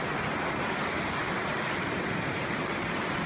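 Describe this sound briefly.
Lake Michigan surf.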